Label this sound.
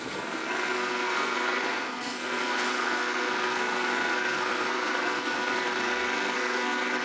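die casting machine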